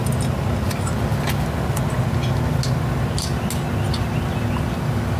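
A hand screwdriver driving mounting screws into a floodlight camera's metal mounting bracket: a few scattered small metallic clicks and ticks, over a steady low hum.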